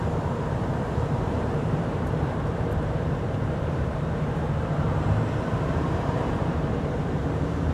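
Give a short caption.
Cabin noise of a 2001 Gillig Phantom electric trolleybus under way: a steady hum from its electric traction motor, rebuilt from old AMG trolleybuses, over a low road rumble.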